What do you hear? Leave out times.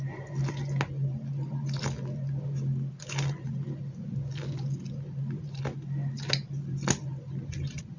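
Hands squeezing and tapping squishy anti-stress toys: irregular crackles and clicks over a steady low hum.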